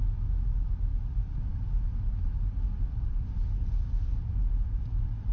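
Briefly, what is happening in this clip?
Steady low rumble of a car heard from inside its cabin as it drives slowly.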